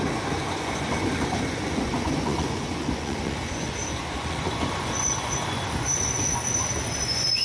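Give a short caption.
Diesel local train on the Soya Main Line running on the track.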